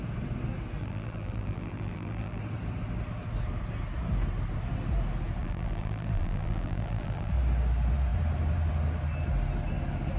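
Box Chevy Caprice's engine and exhaust running with a steady low rumble as the car rolls slowly on its oversized wheels, rising somewhat louder about eight seconds in.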